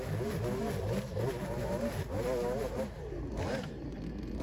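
Gas string trimmer running, its engine pitch wavering up and down as the line cuts through tall, dense weeds; it eases off about three seconds in.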